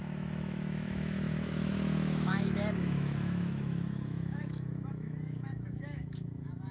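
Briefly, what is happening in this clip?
Engine of a radio-controlled paramotor running steadily, held up by hand before launch.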